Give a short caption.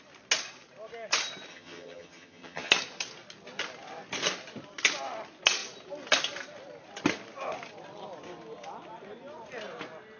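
Steel swords clashing and striking plate armour in an armoured duel.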